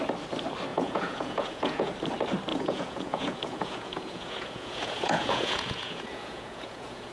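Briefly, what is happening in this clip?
Hand screwdriver turning screws into a kayak's pedal-drive rail: scattered small clicks and scrapes of metal on metal.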